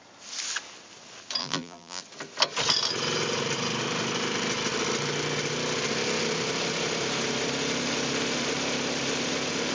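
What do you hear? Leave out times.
1972 Ski-Zoom Rebel snowmobile's two-stroke engine being started.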